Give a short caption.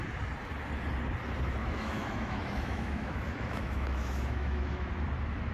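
Road traffic on a nearby street.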